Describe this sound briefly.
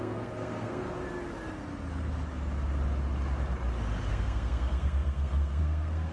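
Heavy diesel trucks, a Hino and a hot-asphalt tanker, rumbling past close by at crawling speed over a potholed road, their engine note rising and falling as they work through the ruts.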